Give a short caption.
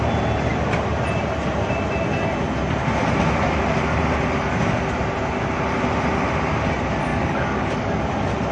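Hino AK8 bus engine heard from inside the cabin, running steadily under way at road speed, with a constant hiss of road noise from the wet road.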